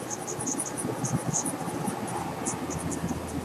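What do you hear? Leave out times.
Mechanical pencil lightly shading on paper.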